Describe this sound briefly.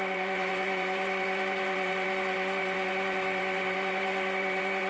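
Engine-driven welding machine running.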